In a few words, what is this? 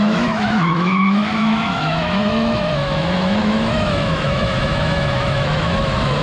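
drift car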